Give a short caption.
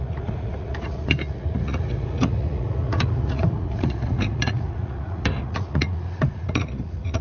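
Ratchet wrench clicking in short, irregular strokes as a brake light pressure switch is tightened against its air fitting, over a steady low hum.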